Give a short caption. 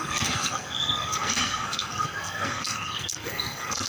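Small birds chirping outdoors in short, scattered calls over a faint steady background.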